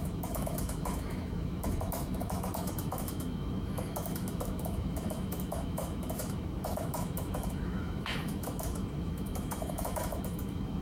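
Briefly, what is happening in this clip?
Typing on an iPad keyboard: irregular keystroke clicks at a steady working pace, over a steady low background rumble.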